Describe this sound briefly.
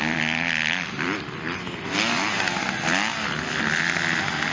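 MX2-class motocross bikes racing on a dirt track, engines revving up and down over and over as riders accelerate and back off, with several bikes overlapping.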